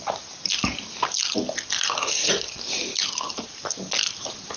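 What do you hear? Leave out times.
Close-miked chewing and eating sounds of a person eating spicy instant noodles and spiced boiled potatoes.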